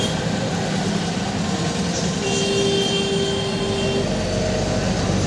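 Steady background hum and rumble of machinery, with one held tone for about two seconds midway; no distinct knocks or handling sounds.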